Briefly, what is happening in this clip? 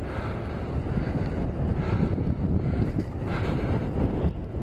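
Wind buffeting a helmet-mounted camera's microphone while riding a mountain bike: a loud, steady, low rumble.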